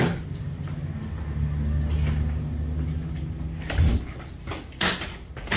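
Knocks and footsteps on hard vinyl plank flooring over a low steady hum. There is one heavy thump a little past the middle, then a quick run of sharp taps and clicks.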